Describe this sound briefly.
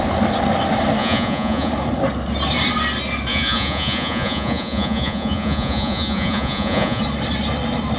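Shantui crawler bulldozer working, its engine running steadily under the squeal and clank of its steel tracks as it pushes rock.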